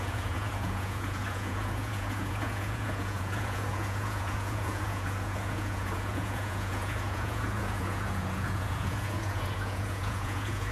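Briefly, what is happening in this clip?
Steady rush of running water in a koi holding tub, over a constant low hum.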